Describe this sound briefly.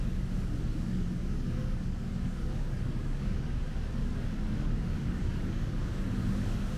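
City road traffic: vehicle engines running in a steady low rumble.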